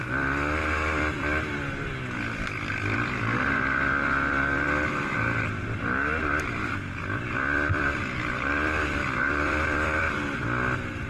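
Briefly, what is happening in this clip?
Racing ATV engine heard from onboard, its revs rising and falling over and over as the rider works the throttle and shifts along the trail.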